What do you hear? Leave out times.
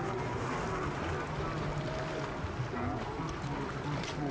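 Children's voices chattering and calling out over each other at a busy swimming pool, with water sloshing and splashing around a canoe full of kids.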